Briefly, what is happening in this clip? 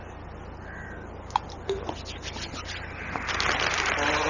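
Small nuggets of bait paste thrown by hand plopping into the river a few times.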